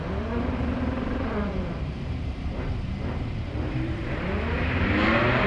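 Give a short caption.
Pickup trucks drag racing, one a 2023 Ford F-150 Lightning: a steady low hum while they sit at the line.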